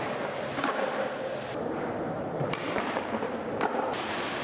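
Skateboard grinding along a concrete ledge and rolling on a concrete floor, with several sharp clacks of the board; the last, near the end, is the board landing off the ledge.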